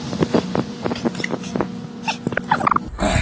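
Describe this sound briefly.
A man breathing hard and sniffing with wet mouth clicks and lip smacks while his mouth burns from a super-hot pepper.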